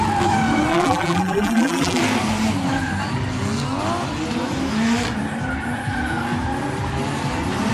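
Several drift cars sliding together, their engines revving up and down over one another while the tyres screech.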